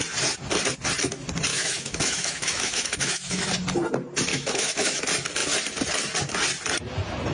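Plastic-wrapped instant noodle packets crinkling and rustling as they are packed one after another into a plastic storage bin, with short scrapes and taps throughout.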